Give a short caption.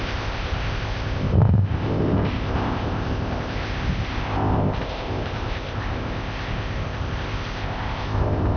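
Skydiving freefall wind blasting over the camera's microphone.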